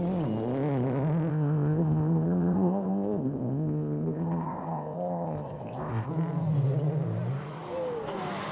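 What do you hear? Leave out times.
Rally car engine revving hard, its pitch climbing and dropping back again and again through gear changes.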